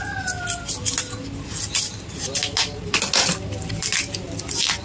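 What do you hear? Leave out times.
Kitchen knife peeling a large cassava root: repeated sharp scraping clicks and cracks as the thick peel is cut and torn away.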